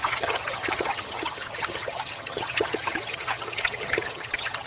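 Shallow river riffle running steadily, with irregular splashes from a small hooked brown trout thrashing at the surface close by.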